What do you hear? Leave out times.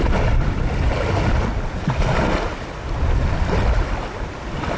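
Wind and waves washing on a lake shore.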